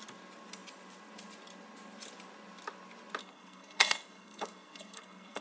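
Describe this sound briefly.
A18XER 1.8 petrol engine being turned over by hand at the crankshaft, two full rotations to check the timing after a new timing belt: irregular clicks and knocks from the wrench and the turning engine.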